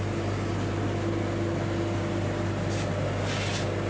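Walk-in cold room's refrigeration unit running: a steady low hum with a constant higher tone over it, and a few faint ticks about three seconds in.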